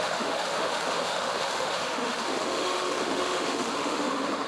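Handheld electric mixer running steadily, its twin beaters whipping cream mixed with sweetened condensed milk in a plastic jug until it firms up.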